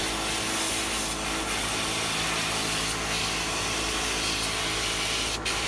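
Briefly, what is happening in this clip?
High-pressure washer spraying water onto an air conditioner's heat-exchanger fins to wash off tobacco tar: a steady hiss of spray with the washer's pump motor humming underneath. The spray breaks off briefly a few times.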